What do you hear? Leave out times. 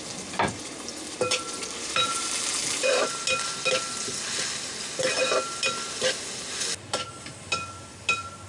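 Sliced onions sizzling as they fry in hot ghee in a metal pan.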